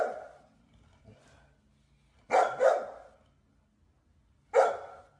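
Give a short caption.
Golden retriever barking: two quick double barks.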